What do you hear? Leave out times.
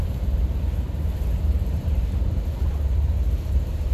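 Steady low rumble of a boat's engines, heard from on board while under way.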